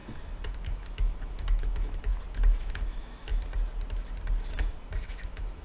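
A stylus tapping on a tablet or screen while digits are handwritten: a run of light, irregular clicks over a low rumble.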